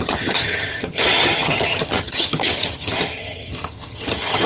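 Clear plastic shrink-wrap crinkling as it is handled, a string of irregular crackles.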